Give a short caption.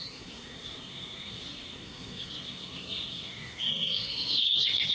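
A songbird singing.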